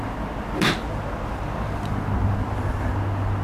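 A golf club striking a ball off an artificial turf mat on a short pitch shot: one sharp click about half a second in. The contact is clean and well struck.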